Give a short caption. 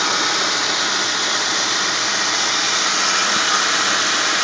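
Ford 4.6 L single-cam V8 in a 2003 Mercury Grand Marquis running, heard up close at the front accessory drive belt and pulleys: a loud, steady rush with thin, high whining tones in it.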